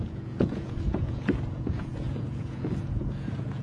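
Scattered knocks and thumps as a freshly landed black drum is handled in a landing net against a small boat's hull, over a steady low hum.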